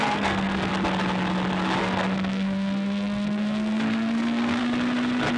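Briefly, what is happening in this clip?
Car engine held at high revs while the driven tyres spin and screech through donuts.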